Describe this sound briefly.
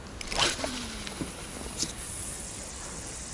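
Spinning rod and reel.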